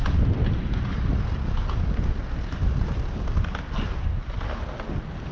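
Wind buffeting an action camera's microphone on a moving bicycle, a steady low rumble with tyre noise on asphalt and a few light clicks.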